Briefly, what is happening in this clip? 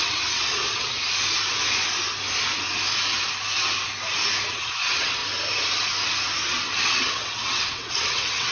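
Two WLToys micro RC drift cars (K989 and K969) driving and sliding on a mat track: a steady rushing whir from their small electric motors and gears, with the hard drift tyres scrubbing on the mat, rising and falling with throttle.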